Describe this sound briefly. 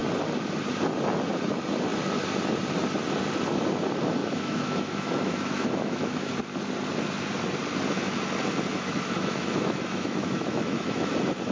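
Small motorbike engine accelerating.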